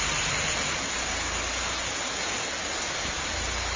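Steady rushing of a river in flood, with a low rumble underneath.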